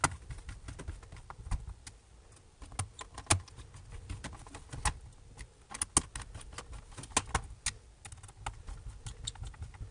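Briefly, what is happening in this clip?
Irregular clicks, taps and light rattles of a laptop's plastic and metal parts being handled.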